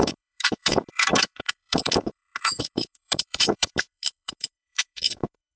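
Metal spade stabbing and scraping into dry soil covered in pine needles: an irregular run of short, sharp strikes, a few a second, that stops shortly before the end.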